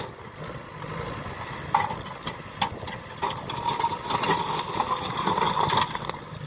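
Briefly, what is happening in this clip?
JCB 3DX backhoe loader's diesel engine running under load while the backhoe bucket pushes and scrapes through a pile of broken rock. Stones knock and clatter against each other and the bucket again and again.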